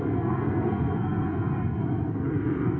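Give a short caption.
Twin-engine business jet taking off and climbing away at takeoff thrust.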